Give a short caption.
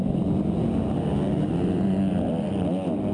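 On-board sound of a 250 cc four-stroke motocross bike engine racing, its pitch constantly rising and falling as the rider opens and closes the throttle and shifts through the gears.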